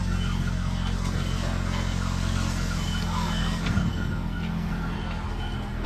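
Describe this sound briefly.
A machine engine running steadily, with a high warning beep sounding on and off at an even pace over it, like tree-service equipment at work.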